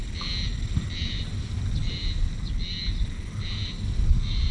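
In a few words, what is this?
insect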